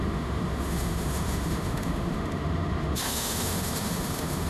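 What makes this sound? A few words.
frying pan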